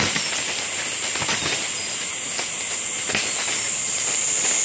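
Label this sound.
insects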